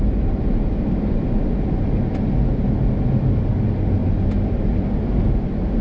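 Toyota HiAce camper van driving along: a steady low rumble of engine and road noise.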